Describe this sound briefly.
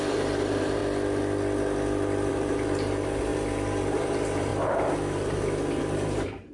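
Gaggia espresso machine's vibratory pump running steadily with a buzzing hum, pushing water through the group head.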